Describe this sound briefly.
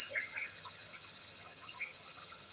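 Steady high-pitched drone of forest insects.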